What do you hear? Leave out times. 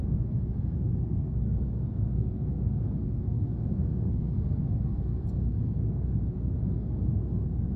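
Car cabin noise while driving: a steady low rumble of road and engine.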